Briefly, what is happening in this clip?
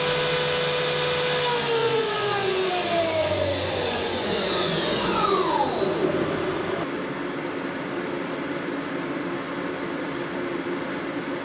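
Optimum OPTImill F 105 CNC milling machine spindle running at steady speed.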